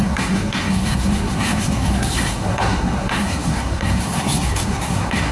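Chalk writing on a blackboard: faint scratchy strokes broken by about seven short, sharp taps where the chalk strikes the board.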